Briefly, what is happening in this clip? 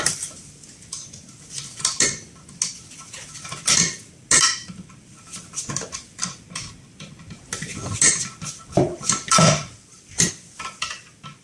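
Hand tools and metal engine parts clinking, scraping and rattling on and off as a new EGR valve and cooler are fitted onto a diesel engine.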